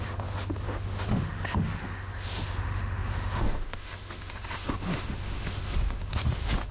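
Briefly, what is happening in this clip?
Footsteps crunching through snow, with irregular scrapes and knocks of gear being carried.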